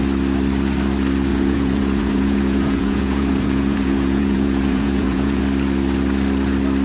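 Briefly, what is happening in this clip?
Boat motor running at a steady speed, a constant drone with no change in pitch.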